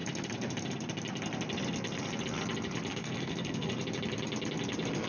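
Several old Yamaha L2-series two-stroke motorcycles running together at idle, a steady rapid popping from their exhausts.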